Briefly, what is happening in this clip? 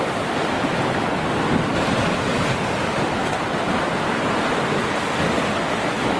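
Ocean surf: small waves breaking and washing up the beach as white foam, a steady wash of noise.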